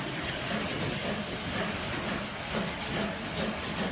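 Czech steam locomotive 477 043 approaching slowly, with a steady hiss of steam escaping low around its cylinders and a faint low beat about twice a second.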